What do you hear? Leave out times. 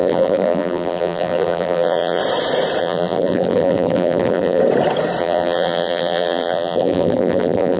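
A scuba diver breathing through a regulator underwater: a short hiss on each inhale.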